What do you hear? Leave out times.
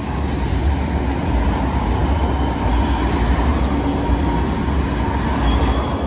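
G:link light-rail tram passing close, its rumble and wheel noise growing louder as it nears, with a thin high whine over it.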